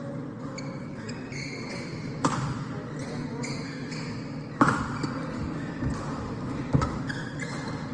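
Badminton rally: sharp racket strikes on the shuttlecock, about two seconds apart, the loudest about four and a half seconds in, with short high squeaks of court shoes on the hall floor between the hits.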